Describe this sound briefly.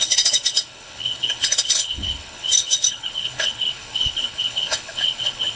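A homemade ratchet wrench built around a motorcycle chain sprocket clicks in short, quick runs as it is worked.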